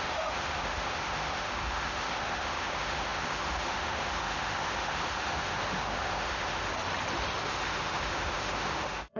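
Shallow river water running steadily over gravel and stones, a continuous even rushing hiss.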